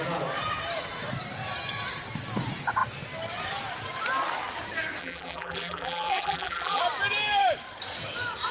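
A basketball being dribbled on a hardwood gym floor, with sharp bounces, under a constant mix of crowd and player voices calling out.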